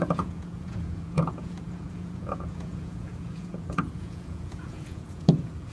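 A few faint clicks and scrapes from a seal-carving knife and stone seal being handled. There is a small cluster at the start, scattered single clicks after it, and the sharpest click near the end, over a steady low hum.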